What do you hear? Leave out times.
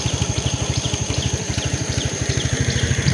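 Forest ambience with a steady high-pitched drone.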